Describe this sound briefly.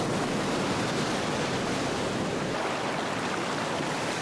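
Ocean surf: waves breaking and washing onto the shore in a steady rush.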